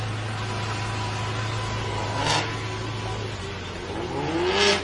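Lamborghini Veneno's V12 engine running at low revs with a steady deep drone as the car creeps forward, a short burst of noise about halfway, then a brief rev rising in pitch near the end.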